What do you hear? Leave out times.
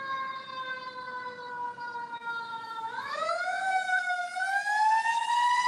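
Emergency vehicle siren wailing.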